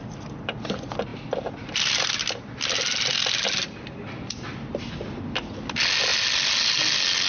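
Power ratchet on a long extension threading a new spark plug into a Northstar V8 cylinder head. It whirs in two short runs about one and a half and two and a half seconds in, then runs steadily from about five and a half seconds in, after a few light clicks of tools.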